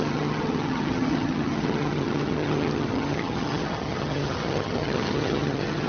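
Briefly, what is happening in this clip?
Wind rushing over the microphone and water washing along the hull of a sailboat motoring slowly, with the steady hum of its Yanmar inboard diesel underneath.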